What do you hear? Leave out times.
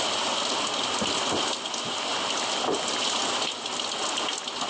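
Rain falling steadily, with drops striking close to the microphone as scattered sharp taps.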